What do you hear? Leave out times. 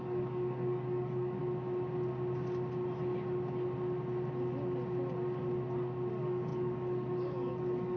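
Airbus A320-232 jet airliner heard from inside the passenger cabin while taxiing: its IAE V2500 engines and cabin air give a steady loud hum with a strong droning tone held throughout.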